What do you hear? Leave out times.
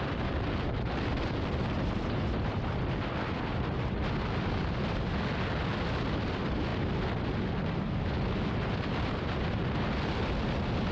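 Wind buffeting the microphone of a vehicle moving at speed, with engine and road noise beneath, a steady loud rush.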